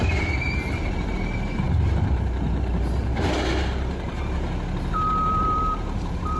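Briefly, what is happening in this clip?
Autocar WX garbage truck with a Labrie Automizer body, its natural-gas engine running low and steady.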